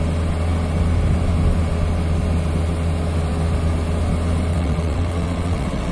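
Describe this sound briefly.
Tata Hitachi 200 crawler excavator's diesel engine running steadily under a low, even drone while the arm and bucket work.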